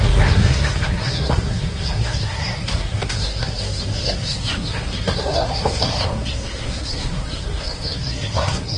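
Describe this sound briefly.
Red junglefowl clucking and calling.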